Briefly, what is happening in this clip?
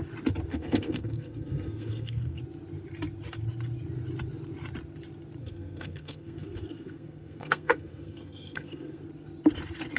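Carving knife slicing shavings from a block of white pine: a scattered series of short, crisp cuts and clicks as the blade bites and pares through the wood. A steady low hum runs beneath.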